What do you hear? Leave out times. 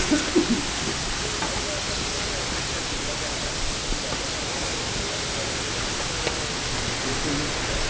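Steady rush of running water, an even hiss that holds throughout.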